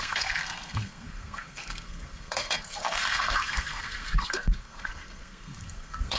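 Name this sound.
pouring liquid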